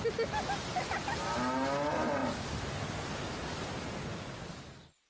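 Steady rain with a cow mooing once, one call about a second long in the middle; the rain fades out near the end.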